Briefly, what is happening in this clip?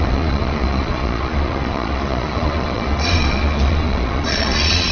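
Alstom Citadis 305 tram running through an underground light rail stop: a steady deep rumble.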